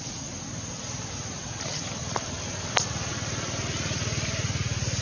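A motor vehicle engine running steadily with a low pulsing throb that grows louder near the end, with a single sharp click about three seconds in.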